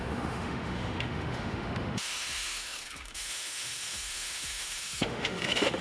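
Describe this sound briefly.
Ratchet wrench clicking as it works the valve-cover bolts on a BMW diesel engine, in several short spells.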